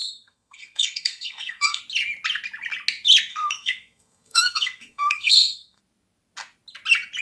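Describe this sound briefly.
Budgerigar warbling chatter: a rapid, continuous run of short twitters and chirps with a few sharper, louder notes.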